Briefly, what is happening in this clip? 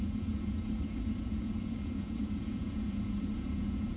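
Cabin noise of a Boeing 777-300ER rolling on the ground after landing: a steady low rumble from the engines and the wheels on the pavement, with a steady hum.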